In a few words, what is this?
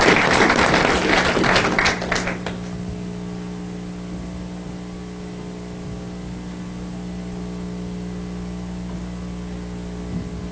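audience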